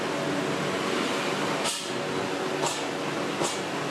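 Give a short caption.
Steady mechanical hum and rushing air noise.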